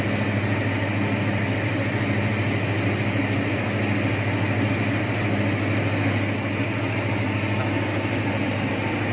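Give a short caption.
Single-engine light aircraft's engine and three-blade propeller running steadily in cruise flight, a constant low drone heard inside the cockpit.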